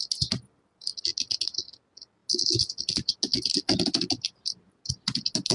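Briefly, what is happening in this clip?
Computer keyboard typing, heard over a video call's audio.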